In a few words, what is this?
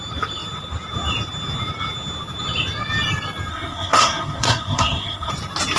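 sword cut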